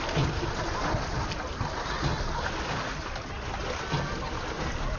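Wind buffeting the microphone with a low rumble on an open boat crossing a lake, and faint voices now and then in the background.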